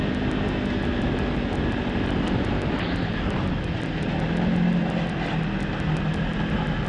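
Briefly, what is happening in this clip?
Snowmobile engine running under way, its pitch rising and falling again and again as the machine speeds up and slows down.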